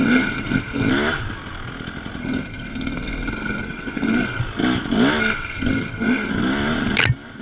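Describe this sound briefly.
Husaberg TE300 two-stroke enduro motorcycle revving up and dropping back again and again as it is ridden over roots on a steep woods trail, with clattering from the bike.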